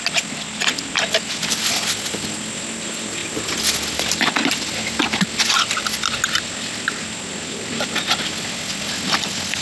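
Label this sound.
sandpaper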